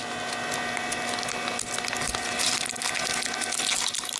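Clear plastic blister packaging of D-cell batteries crinkling and crackling as it is cut with a pocket knife and pulled open by hand. Faint, with many small crackles that grow busier in the second half.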